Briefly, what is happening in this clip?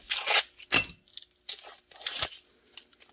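Blue painter's tape being pulled and torn in short rips, with plastic crinkling and light taps as pieces are pressed down on the bench.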